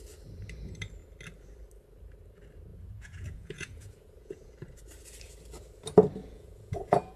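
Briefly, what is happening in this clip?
Metal parts of a garage mortise lock being handled and fitted together: scattered sharp clicks and clinks of the steel cover plate and lock case, with a few louder knocks, over a faint steady hum.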